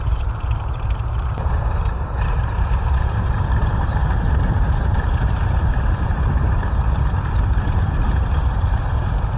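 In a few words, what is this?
aircraft engine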